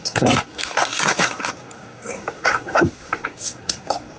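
Handling noises of a jar of kimchi being picked up and its screw lid twisted open: a quick run of clicks and scrapes, then scattered single clicks.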